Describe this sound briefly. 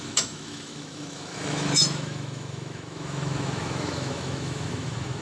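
Sharp metallic hammer-like strikes and clinks from tool work on a Honda motorcycle's drive chain during chain replacement: a few scattered taps.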